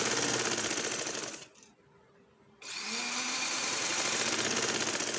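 Domestic sewing machine stitching a straight seam through fabric at speed. It stops about one and a half seconds in and starts again a second later, picking up speed as it restarts.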